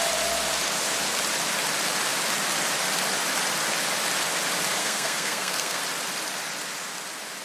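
Steady hiss like rain, with no distinct knocks or cracks, fading away gradually near the end.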